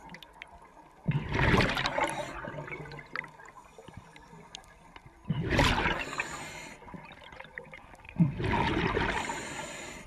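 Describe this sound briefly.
Scuba diver breathing through a regulator underwater.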